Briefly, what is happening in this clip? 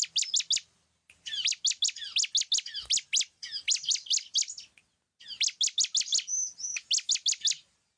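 Bar-winged prinia (ciblek) singing.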